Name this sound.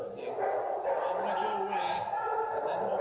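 dogs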